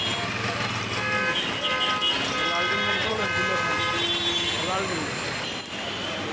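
Roadside traffic noise with a vehicle horn held as one long steady tone for about three seconds, starting about one and a half seconds in, over background chatter.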